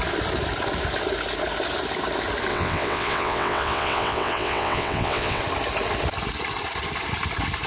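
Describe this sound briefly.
Steady splashing and rushing of water churning the surface of a garden koi pond.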